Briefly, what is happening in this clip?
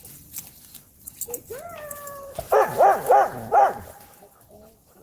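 Dog barking.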